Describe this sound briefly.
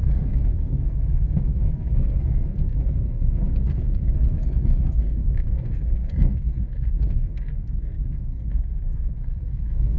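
Car driving at low speed with a steady low rumble of engine and road noise.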